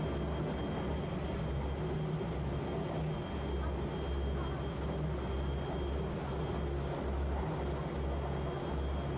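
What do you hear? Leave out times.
Steady running noise inside a Kintetsu Nagoya Line express train car at speed: a continuous low rumble from the wheels and running gear, with a thin steady high tone over it.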